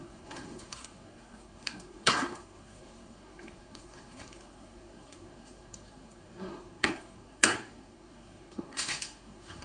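Silicone spatula stirring and scraping stiff, cooled pastry cream in a stainless steel pot, with a few sharp knocks against the pot about two and a half seconds in and again around seven and a half seconds in.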